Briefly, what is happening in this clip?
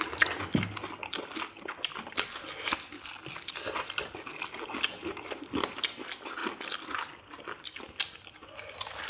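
People eating crispy fried chicken drumsticks: crunching bites into the fried coating and chewing, a dense run of irregular crackles and clicks.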